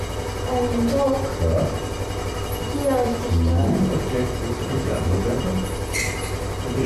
untersuchung beim hals-nasen-ohren-arzt /
examination at the ear, nose and throat doctor (otorhinolaryngologist)